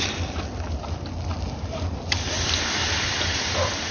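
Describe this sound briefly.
A man eating charcoal-grilled clams close to the microphone: chewing and slurping.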